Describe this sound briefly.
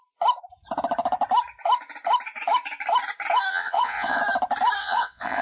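White-breasted waterhen calls played as a bird lure.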